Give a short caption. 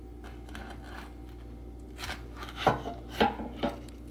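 Toasted sandwiches handled and set down on a wooden cutting board.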